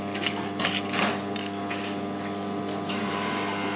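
Rustling of fabric and paper as pinned pocket pieces are handled, mostly in the first couple of seconds, over a steady electrical hum.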